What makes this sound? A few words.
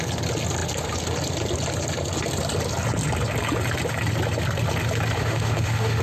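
trickling water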